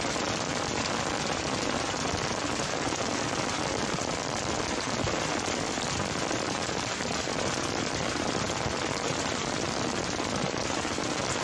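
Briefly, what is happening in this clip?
Heavy rain falling steadily on leaves and the ground.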